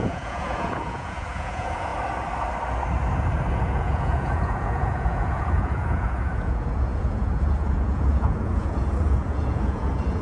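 A train at close range: a loud rushing noise drops away just after the start, then a steady low rumble carries on.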